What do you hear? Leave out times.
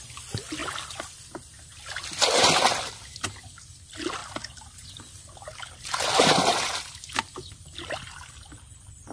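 Muddy water being bailed out of a shallow pool with a plastic basin.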